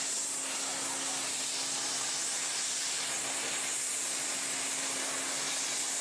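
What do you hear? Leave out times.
Safety valve of BR Southern Region rebuilt light Pacific 4-6-2 steam locomotive 34046 Braunton blowing off: a loud, steady hiss of escaping steam, the sign that the boiler is at full working pressure.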